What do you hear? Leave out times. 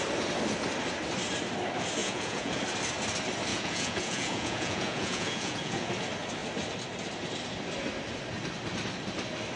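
Freight train cars, mostly tank cars, rolling slowly past a grade crossing: a steady rumble of wheels with clickety-clack over the rail joints.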